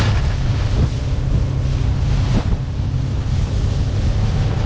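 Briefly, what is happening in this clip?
Heavy wind buffeting the microphone on a small open boat running through choppy sea, with water slapping and splashing against the hull a few times. The Suzuki 50 hp four-stroke outboard runs faintly underneath.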